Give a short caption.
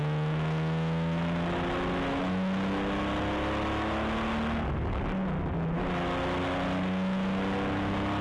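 Opel Commodore A race car's straight-six engine running hard, heard loud from inside the car.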